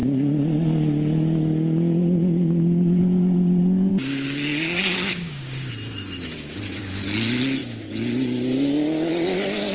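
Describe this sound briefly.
Off-road race buggy engine revving hard, its pitch repeatedly climbing and falling back with the throttle, over several cut-together passes.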